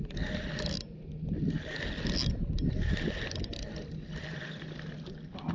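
Spinning reel being cranked in short spurts, about one a second, its gears whirring as line is wound in, over a steady low rumble.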